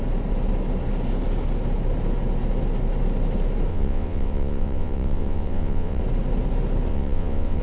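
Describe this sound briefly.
Car heard from inside the cabin, its engine and tyres running on a wet road.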